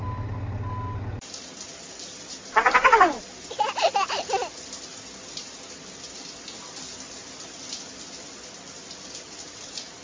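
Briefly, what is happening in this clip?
Toy fire truck's ladder hose spraying a thin jet of water onto a paint tray, a steady hiss of spray.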